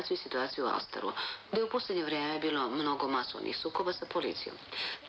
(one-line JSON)
{"title": "Radio under sanctions Belgrade, Serbia", "date": "1999-06-25 20:00:00", "description": "archive recording, from a trip to Belgrade in 1999", "latitude": "44.80", "longitude": "20.49", "altitude": "140", "timezone": "Europe/Belgrade"}